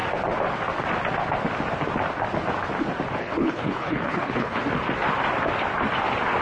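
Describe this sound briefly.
Horses galloping: a dense, rapid clatter of hoofbeats from two horses on hard dirt ground.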